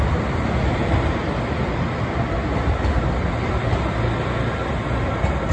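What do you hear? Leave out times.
JR Hokkaido KiHa 283 series diesel multiple unit pulling out under power, its underfloor diesel engines running loudly as the cars roll past, with wheels on the rails.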